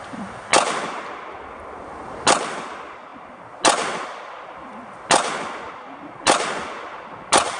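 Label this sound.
pistol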